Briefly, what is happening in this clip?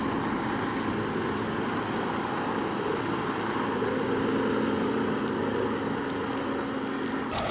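Challenger articulated four-wheel-drive tractor's diesel engine running steadily under load as the tractor ploughs through deep mud.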